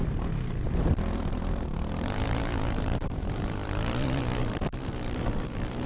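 Dirt bike engine revving up and down as it is ridden, the pitch rising and falling with the throttle, with wind buffeting a helmet-mounted microphone.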